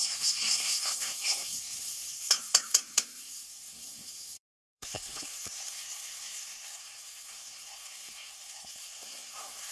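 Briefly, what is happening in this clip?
Chicken pieces sizzling as they fry in a black iron kadai, with a spatula scraping and clacking against the pan as they are stirred.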